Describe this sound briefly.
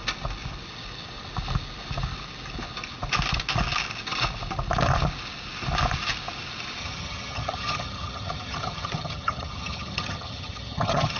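Scattered knocks and thumps over a low steady rumble.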